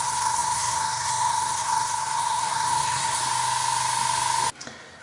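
Airbrush spraying paint: a steady hiss of air with a steady tone running through it, cutting off suddenly near the end.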